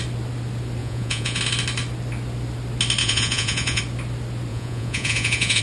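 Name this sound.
clicking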